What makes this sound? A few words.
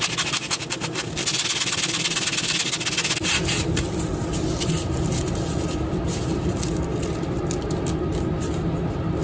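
hacksaw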